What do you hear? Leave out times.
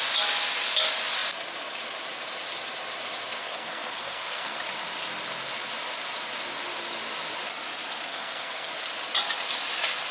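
Prawns and garlic sizzling in hot oil in a wok, a steady hiss with sharp clicks of a metal spatula against the wok.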